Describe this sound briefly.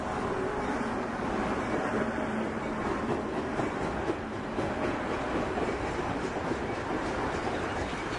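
Metra stainless-steel bilevel commuter cars rolling past at speed: a steady rumble of wheels on the rails.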